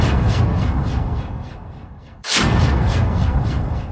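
Two deep, booming cinematic hit effects about two and a half seconds apart, each followed by a trail of rhythmic echoes, about three a second, that fade away.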